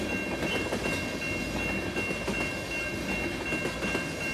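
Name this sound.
freight train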